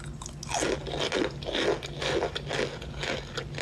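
Raw cornstarch chunk being bitten and chewed close to the microphone: a run of crunches, about two to three a second, starting just under a second in.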